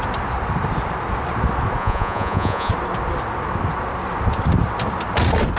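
Steady low rumble of a car's interior with a few soft knocks, then a loud, brief burst of noise near the end as something strikes or brushes against the car.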